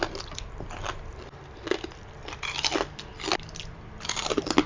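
Biting and chewing crispy deep-fried pork rind (chicharon bagnet), with a series of short, sharp crunches.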